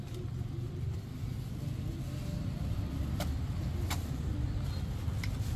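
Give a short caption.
A knife chopping on a cutting board.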